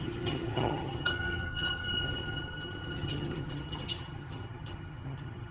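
Montgomery Vector traction elevator arriving at a floor: a single arrival chime rings out about one and a half seconds in and fades over about two seconds, and the car doors slide open, over a steady low hum.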